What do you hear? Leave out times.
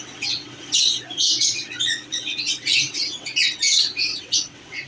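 Caged lovebirds chirping and squawking, shrill high calls coming in quick, overlapping bursts.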